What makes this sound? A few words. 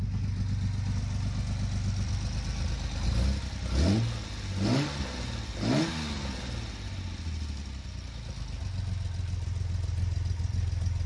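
car engine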